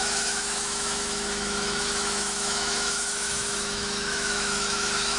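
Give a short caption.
Pressure washer running: a steady motor hum under a hiss of spraying water.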